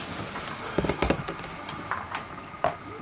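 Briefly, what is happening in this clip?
Handling knocks of a large framed picture being lifted and set against a wall.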